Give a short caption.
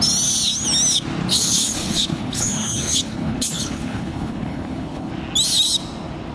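Baby macaque crying.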